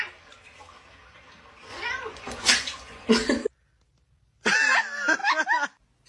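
Cats meowing and yowling: several short, bending meows from different cats in turn, then a long yowl whose pitch slides downward near the end.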